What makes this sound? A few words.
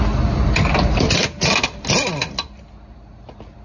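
impact wrench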